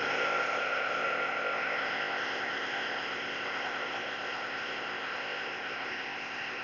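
Embossing heat tool running steadily: a rushing fan with a steady high whine, blowing hot air to melt gold embossing powder on stamped cardstock.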